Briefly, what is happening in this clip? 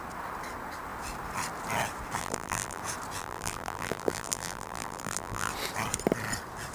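A dog worrying at an old moped tyre with her head inside it: dog noises and breathing, with frequent sharp scuffs and clicks of paws and rubber on gritty tarmac.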